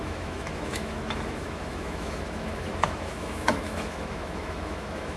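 Marinated chicken pieces sautéing in a stainless steel frying pan with a steady low sizzle, while a spatula stirs them and clicks against the pan a few times. The raw chicken is being cooked until it is no longer pink.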